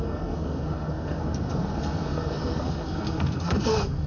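Metro train running with a steady low rumble as it pulls out of the station, with a single sharp clunk about three and a half seconds in.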